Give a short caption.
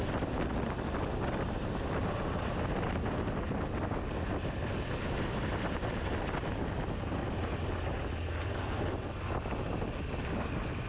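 Honda CB500X parallel-twin engine running under way, with wind rushing on the microphone.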